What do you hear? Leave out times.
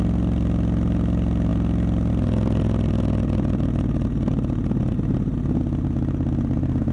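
Triumph Scrambler 1200 XC's parallel-twin engine, heard raw from the rider's seat.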